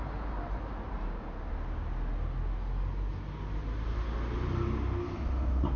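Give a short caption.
City road traffic: cars passing along the street beside the pavement.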